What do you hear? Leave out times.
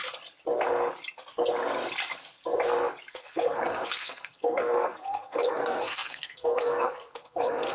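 Electrolux Turbo Economia 12 kg (LTE 12) top-load washing machine in its agitation stage with a load of microfibre blankets.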